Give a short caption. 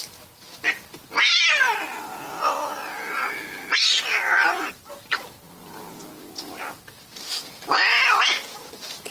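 Domestic cat yowling during rough play-fighting with a puppy: about four loud, drawn-out calls that fall in pitch.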